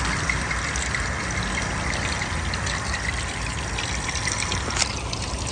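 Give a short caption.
Floodwater flowing and trickling steadily, with a low rumble underneath.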